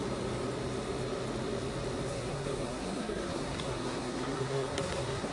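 Steady low machine hum with a hiss, unchanging throughout, with a few faint clicks near the end.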